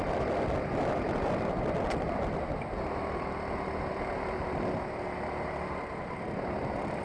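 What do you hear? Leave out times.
Four-stroke engine of a Sodi RT8 rental kart, heard from on board, running hard during a lap.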